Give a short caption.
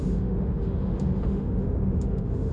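Steady tyre and road noise inside the cabin of a moving Tesla electric car, a low rumble with no engine note.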